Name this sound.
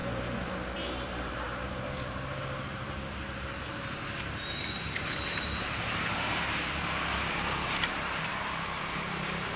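car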